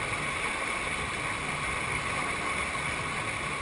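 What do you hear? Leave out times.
Steady rush of river whitewater breaking over a rock ledge into a standing wave, unchanging throughout.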